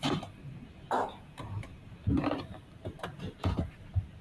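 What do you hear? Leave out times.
Computer mouse and keyboard clicks.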